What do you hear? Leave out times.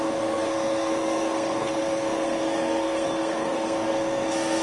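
Thiel Duplex 158 milling machine running at steady speed with a Wohlhaupter UPA5 facing and boring head boring out a plastic bearing seat: an even machine hum with several fixed tones under the cutting noise.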